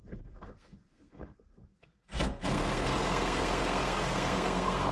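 A few light clicks and knocks, then about two seconds in a power tool with a socket starts up and runs steadily, driving the seat belt retractor bolt down through the new carpet.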